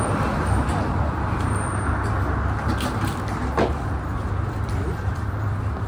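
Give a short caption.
City street ambience: a steady low traffic rumble with indistinct voices and a few light clicks.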